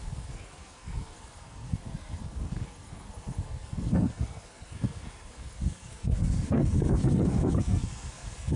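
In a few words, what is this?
microphone noise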